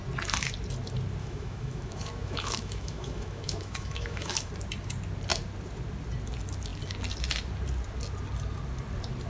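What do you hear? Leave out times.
Wet hands folding and pressing soft, sticky bread dough in a bowl: faint squelches and irregular sharp clicks as the dough pulls off the fingers.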